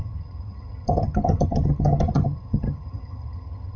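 Computer keyboard typing, faint: a quick run of keystrokes starts about a second in and lasts about a second and a half, followed by a few scattered taps.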